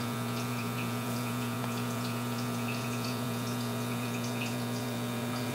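Steady low hum of a reef aquarium's running pumps, with faint trickling and dripping of water.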